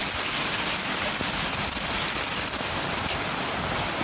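Heavy thunderstorm rain falling steadily, an even hiss of drops on the ground and surfaces.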